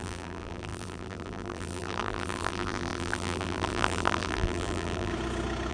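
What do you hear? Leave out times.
Volkswagen estate car driving slowly up over a gravel-strewn road and pulling to a stop.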